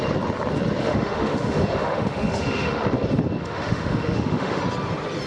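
PZL W-3A Sokol helicopter flying overhead: the rapid chop of its main rotor, with a faint whine from its twin turboshaft engines.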